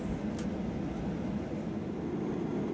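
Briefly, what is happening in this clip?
Airliner cabin noise while taxiing.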